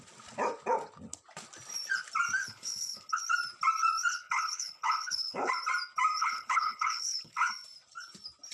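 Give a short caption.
Tibetan mastiff puppies barking and yelping.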